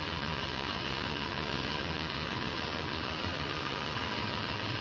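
Eicher 380 Super Plus tractor's diesel engine idling steadily.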